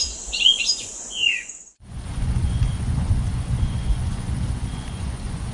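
Several short bird chirps over a steady high hiss from a park nature ambience, cutting off suddenly about two seconds in. Then a low rumbling night ambience with faint, evenly spaced high chirps about once a second.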